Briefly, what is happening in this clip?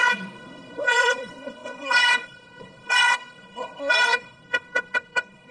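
Car horn honking.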